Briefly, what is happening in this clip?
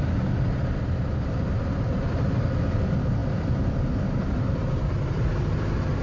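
Mack ENDT673 Thermodyne turbo diesel of a 1978 Mack CF611 fire truck running steadily at highway cruising speed, heard from inside the cab as a low drone mixed with road noise.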